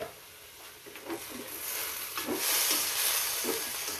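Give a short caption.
Broccoli and carrot slices sizzling in a hot nonstick wok while being stirred, with the spatula knocking and scraping against the pan.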